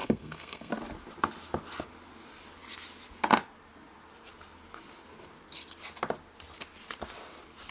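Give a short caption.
Hands unboxing a wristwatch: a cardboard watch box and its packaging being handled, with rustling and many scattered sharp clicks and taps.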